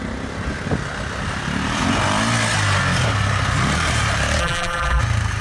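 Kawasaki Bayou KLF400 ATV's single-cylinder four-stroke engine revving under throttle, getting louder about one and a half seconds in and held at higher revs after that.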